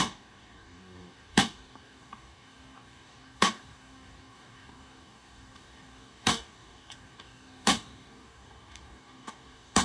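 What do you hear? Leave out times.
Small hammer striking a steel drift to drive a bearing race into the hub of a brake drum.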